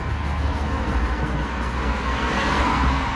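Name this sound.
vehicle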